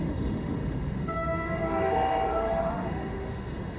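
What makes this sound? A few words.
train horn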